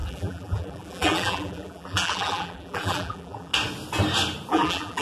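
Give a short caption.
Kitchen dishes, pans and utensils clattering: a string of irregular knocks and clinks.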